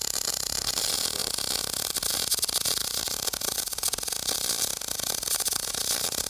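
Electric arc welding: a continuous bead laid around a slowly turning steel axle-tube end. The arc gives a steady, crackling hiss. This is a practice weld on a tube cutoff, used to dial in the welder settings and the rotation speed.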